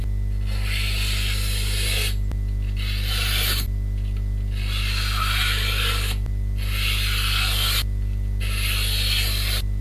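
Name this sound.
knife cutting paper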